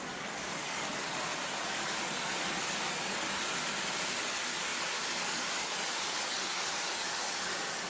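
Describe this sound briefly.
Vintage standard gauge tinplate toy trains (ca. 1930 Boucher) running on tinplate track: a steady, even rushing roar of metal wheels rolling on the rails.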